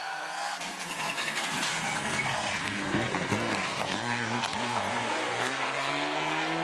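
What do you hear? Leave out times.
Mitsubishi Lancer Evolution rally car's turbocharged four-cylinder engine approaching at speed and passing close by through a corner.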